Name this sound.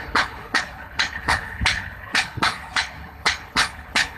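hammer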